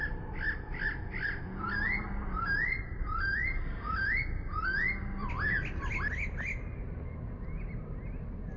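A bird calling: a run of short, rising notes, about two a second, that stops about six and a half seconds in, over a steady low rumble.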